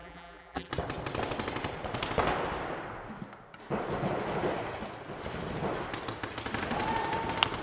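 Paintball markers firing in fast, rattling strings of shots from about half a second in, with a brief lull about three and a half seconds in before the firing picks up again, and one sharp loud crack about seven and a half seconds in.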